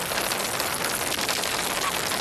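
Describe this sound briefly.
Bobsled running down an ice track at speed: a steady, loud rush and rumble from the steel runners on the ice and the air rushing past.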